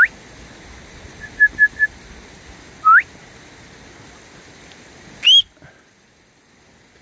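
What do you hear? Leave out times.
A shepherd's whistled commands to working sheepdogs: three short rising whistles with a quick run of three short pips among them.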